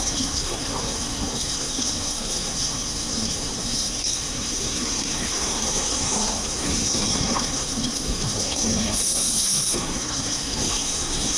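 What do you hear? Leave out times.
Scuba diver breathing through a regulator underwater.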